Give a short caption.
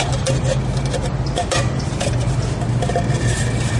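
Rustling and light metal clicks and clinks of a homemade alcohol stove kit being unpacked and handled by hand, in scattered bursts.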